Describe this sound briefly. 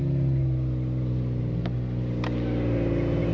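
Vehicle engine running steadily under load, heard from inside the cab while towing a pickup truck up a snowy track.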